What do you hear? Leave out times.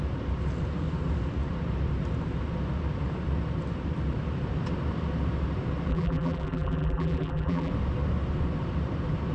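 Toyota 4Runner rolling slowly along a dirt and gravel track, heard from its hood with a steady low engine rumble and tyres crunching over stones and leaves.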